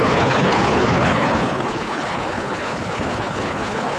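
Steady rush of fast-flowing river water, a little quieter from about one and a half seconds in.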